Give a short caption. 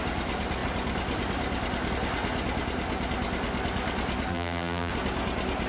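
Tractor engine and a PTO-driven one-row forage harvester running together, one steady, loud machinery drone with no letup.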